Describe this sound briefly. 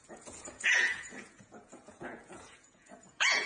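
Dog barking in a series of short, sharp barks and yips, coming in quick clusters with pauses between.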